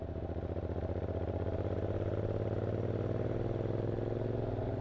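Honda NC750X's parallel-twin engine running steadily while the motorcycle rides along at an even pace, with a rapid, even pulsing.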